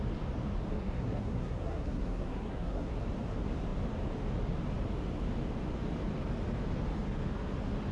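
Steady rushing background noise with a low rumble and no distinct events, like air handling or wind noise on a moving microphone.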